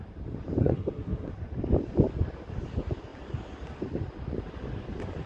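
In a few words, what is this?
wind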